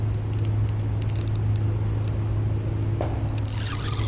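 Spinning reel clicking in short rapid bursts while a hooked fish pulls against a loosely set drag. A steady low hum runs underneath.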